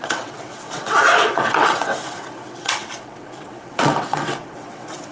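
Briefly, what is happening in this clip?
Rigid plastic packaging tray and the SSD's plastic case being handled: rattling and clattering knocks as the drive is pried out of the tray and the tray is set aside.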